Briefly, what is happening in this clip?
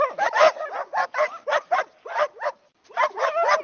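Dogs barking in rapid runs of short, sharp barks, broken by brief pauses.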